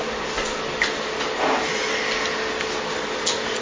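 A steady mechanical hum and hiss with a faint steady whine in it, and a few faint light taps.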